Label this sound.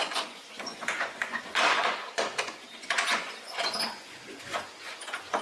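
knocking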